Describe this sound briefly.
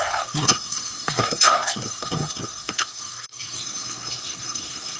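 Steel spoon clinking and scraping against a metal kadai as cooked moong dal is poured into hot tempered oil and stirred.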